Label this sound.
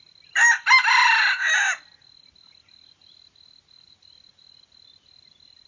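rooster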